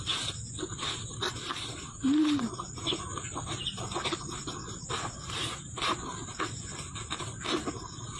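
Mouth noises of someone chewing with her mouth crammed full of apple: an irregular run of wet clicks and crunches. A short hummed grunt sounds about two seconds in.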